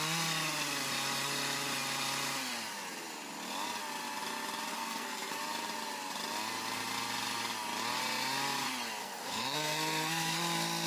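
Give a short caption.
Chainsaw carving wood, the engine revving up and dropping back again and again as it cuts.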